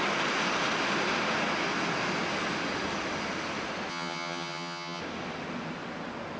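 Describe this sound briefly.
A locomotive-hauled passenger train passing through a station: a steady rushing and rumbling of wheels on rails.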